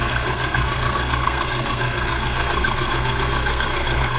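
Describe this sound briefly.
Piper J3 Cub's propeller engine idling steadily on the ground.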